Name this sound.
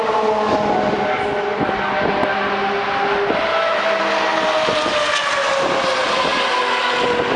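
engine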